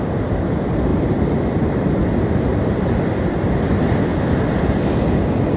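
Steady rush of sea surf and wind, with the wind rumbling on the microphone.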